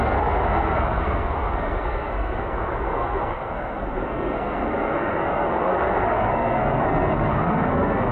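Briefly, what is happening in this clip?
F-15 fighter jet taking off, its twin jet engines loud and steady.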